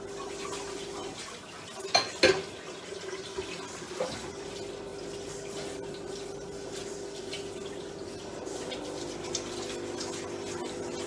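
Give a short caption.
A kitchen tap runs into the sink while dishes are washed.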